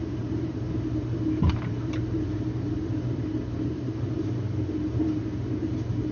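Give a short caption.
Steady low background hum with two sharp clicks as small chainsaw parts are handled on the workbench.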